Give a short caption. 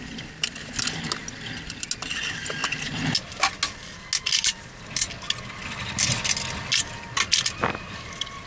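Dishwashing at a stainless steel sink: a metal pot and dishes clink and knock against the sink with the tap running.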